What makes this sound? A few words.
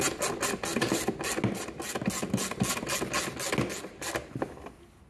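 ratchet wrench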